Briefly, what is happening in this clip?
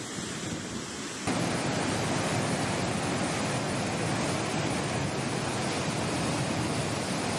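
Muddy floodwater rushing through river rapids and over a weir.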